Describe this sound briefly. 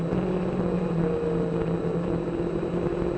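Onboard sound of a Legend race car's Yamaha motorcycle engine running hard, its revs climbing and dropping again and again through gear changes.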